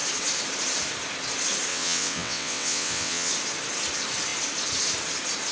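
Steady hissing rush at the discharge of a continuous mesh-belt heat-treat furnace, where red-hot concrete nails pour off the belt into the quench tank, with a faint machine hum and a few soft low thumps underneath.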